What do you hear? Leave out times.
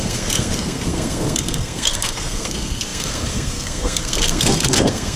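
Mountain bike riding a dirt trail, heard through an action camera's microphone: wind buffeting and tyre rumble, with scattered sharp clicks and rattles from the bike.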